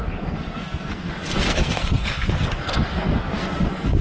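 Gusty wind buffeting the microphone: an uneven low rumble that swells and dips.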